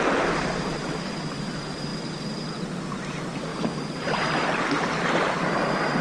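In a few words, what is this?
waves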